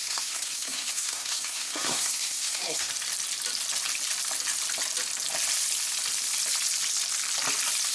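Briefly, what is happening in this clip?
Pieces of walking catfish frying in hot oil in a wok: a steady sizzle.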